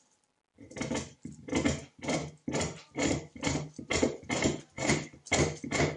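Knife blade shaving a fatwood stick: a quiet run of short scraping strokes, about two a second, starting about half a second in.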